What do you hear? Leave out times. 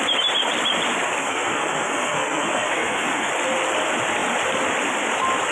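Shallow, fast-flowing river running over rocks and gravel: a steady rush of water.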